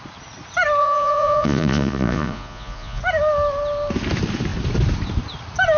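A dog whining in three long, high cries about two and a half seconds apart, each rising at the start and then held on one pitch, with stretches of rustling noise between them.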